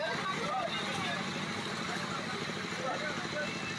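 Indistinct chatter of several people, with brief voice fragments, over a steady low background hum.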